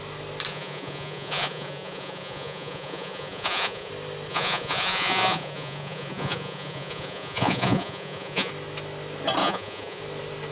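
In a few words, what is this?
workbench handling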